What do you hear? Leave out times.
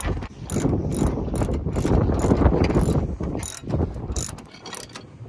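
Hand socket ratchet clicking as it tightens a shock mounting nut.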